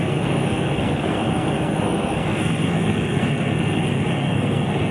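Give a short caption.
Cabin noise of a de Havilland Otter: its single engine and propeller droning steadily and loudly as the plane climbs out after takeoff.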